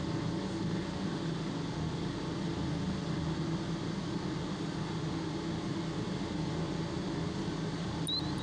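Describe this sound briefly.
Ambient soundtrack drone: a steady low hum with three brief high-pitched blips scattered through it.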